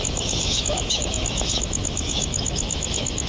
United States Minor Outlying Islands - Bonin Petrel soundscape
Recorded on the path to the All Hands Club ... Sand Island ... Midway Atoll ... recorded in the dark ... open lavalier mics ... flight calls and calls from bonin petrels ... calls and bill clapperings from laysan alabatross .. calls from white terns ... a cricket ticks away the seconds ... generators kick in and out in the background ...